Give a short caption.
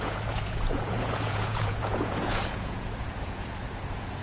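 Steady hiss of a shallow river.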